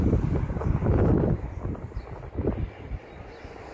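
Wind buffeting the microphone in gusts, loudest in the first second and a half, then easing to a softer rumble.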